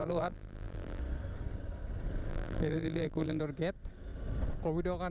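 A man's voice in three short stretches with no clear words, held and wavering like humming or singing, over the low rumble of a motorcycle being ridden.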